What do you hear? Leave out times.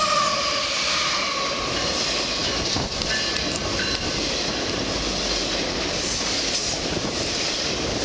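Diesel freight train passing close by.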